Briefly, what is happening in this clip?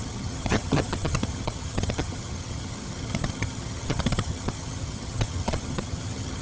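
Steady hiss and faint hum of static on an analog FPV video link's audio channel, broken by scattered crackling clicks and pops.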